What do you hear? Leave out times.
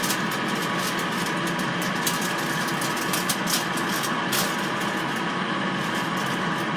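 Power XL air fryer running with a steady fan hum while it cooks.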